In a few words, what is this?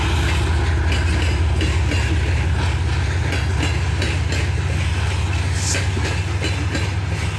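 freight train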